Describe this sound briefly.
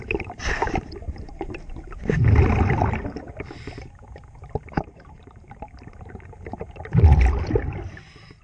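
A diver breathing underwater through a scuba regulator: a short hiss on each inhale.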